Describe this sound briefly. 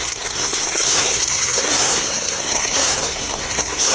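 Shallow spring snow-melt stream trickling and babbling steadily, with frequent short, sharp clicks and splashy ticks on top.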